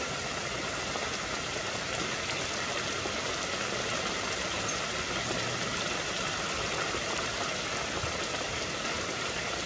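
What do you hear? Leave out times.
Heavy rain falling steadily, a loud, even hiss with no break.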